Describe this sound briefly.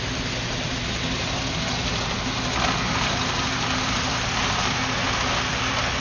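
Model train running on its track.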